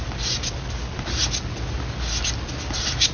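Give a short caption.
Magic: The Gathering cards sliding against one another as they are moved one by one through a hand-held stack.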